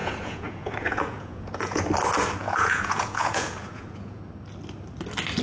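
Slime squished and pressed by hand, giving runs of small sticky clicks and pops in two bursts: about two seconds in, and again near the end.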